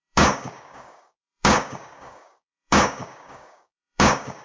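Four gunshots, evenly spaced about a second and a quarter apart. Each rings out briefly and is followed by a fainter click.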